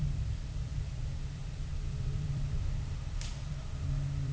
inside church ... outside approaching thunderstorm ... open lavalier mics on T bar on mini tripod ... background noise ...